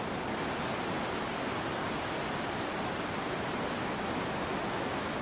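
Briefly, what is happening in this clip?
The Devil's Throat at Iguazu Falls: a huge volume of water plunging over the falls, a loud, steady, unbroken rush of falling water and spray.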